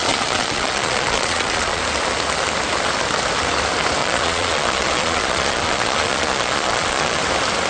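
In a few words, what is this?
rain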